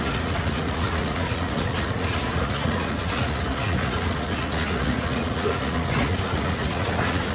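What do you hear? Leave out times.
Steam-engine-driven line shafting and flat belts running steadily, with a constant low hum and a continuous mechanical clatter and a few faint clicks over it.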